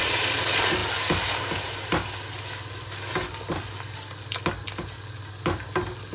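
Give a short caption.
Tomato purée sizzling in hot oil and fried onions as it is stirred in a metal pot with a silicone spatula.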